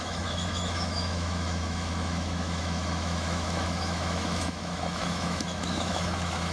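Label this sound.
diesel engine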